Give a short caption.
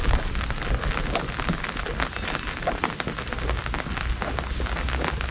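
Rain falling: many small, irregular drop hits close to the microphone over a low rumble.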